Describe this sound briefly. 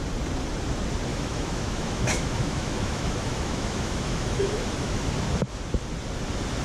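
Steady rushing of a nearby waterfall.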